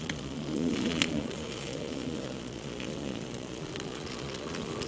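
Campfire coals crackling, with scattered sharp pops and a short louder rustle about a second in.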